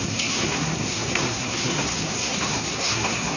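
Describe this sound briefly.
Wet-wipe folding machine running: a steady, dense mechanical clatter of many fast ticks that does not let up.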